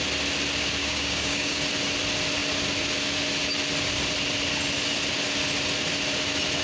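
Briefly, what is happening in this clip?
Lovol wheel loader's diesel engine running steadily as it works.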